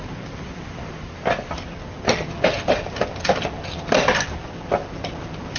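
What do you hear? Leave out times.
Light clicks and taps of a circuit board, wires and hand tools being handled and fitted into a sheet-metal box.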